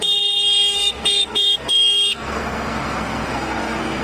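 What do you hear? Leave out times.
Modern farm tractors' diesel engines running steadily as a convoy drives past.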